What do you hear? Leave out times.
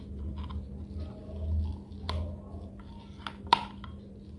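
Lime being squeezed by hand over a glass: quiet handling noises with scattered sharp clicks and taps.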